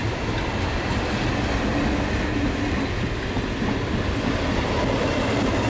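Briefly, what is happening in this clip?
Container freight train's wagons rolling past at speed, with steady whining tones and sharp clicks over the rolling noise.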